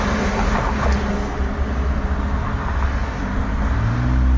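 Car and road traffic noise with a steady low rumble. Near the end an engine's hum swells and grows louder.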